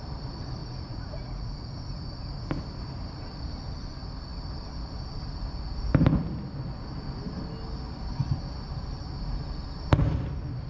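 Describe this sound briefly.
Aerial fireworks bursting: a few widely spaced booms.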